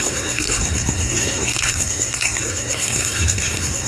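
Close-up eating sounds: a few sharp, crisp clicks and crunches at irregular intervals from chewing a crispy fried bok phool fritter.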